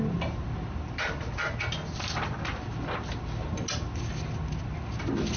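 A cello note dies away at the start, then scattered light clicks and rustles of paper being handled. Near the end a large flip-chart page is lifted and turned.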